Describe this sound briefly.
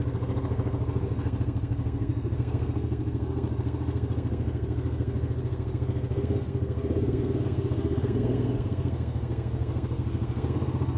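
Four-wheeler (ATV) engine running steadily at low speed, with a few clicks and clatter.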